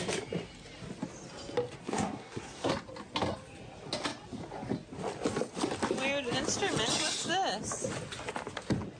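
Mixed secondhand items being rummaged through in a plastic bin: repeated knocks and clatters of hard plastic and metal objects, under the chatter of other people's voices.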